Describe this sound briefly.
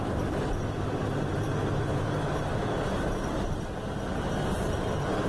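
Cabin sound of a Neobus Mega Plus city bus on a Mercedes-Benz OF-1519 BlueTec 5 chassis under way: its diesel engine running with steady road noise.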